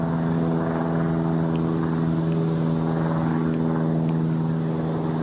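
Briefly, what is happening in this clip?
Propeller drone of a light piston-engine airplane flying over at altitude: a steady hum of several held tones.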